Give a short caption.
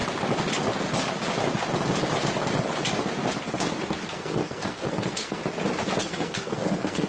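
Heavy hail and rain pelting down on pavement and parked cars: a dense, steady hiss packed with countless sharp ticks of hailstones striking.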